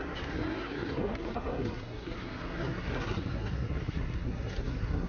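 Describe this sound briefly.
Wind rushing over the microphone and tyre rumble from a Zero 10X electric scooter riding fast along a gravel path. A steady motor whine comes and goes several times, with rattling knocks over bumps throughout.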